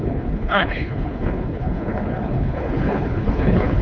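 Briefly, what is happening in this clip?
Steady wind rumble and road noise on a handlebar-mounted action camera on a moving bicycle, with a few sharp knocks.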